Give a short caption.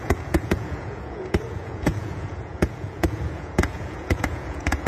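Kerala vedikkettu fireworks: a rapid, continuous barrage of firecracker bangs.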